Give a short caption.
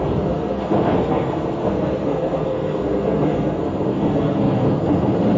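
Busan Subway Line 1 train running on the track.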